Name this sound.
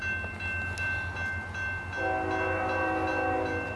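train horn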